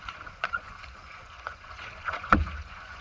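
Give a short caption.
Water rushing and splashing along the hull of a racing kayak as it is paddled at race pace, with uneven low rumbling surges.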